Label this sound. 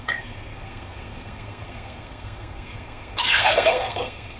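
water splash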